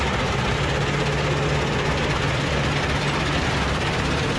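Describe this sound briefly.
Heavy farm machine's diesel engine running steadily, a loud constant drone with mechanical noise.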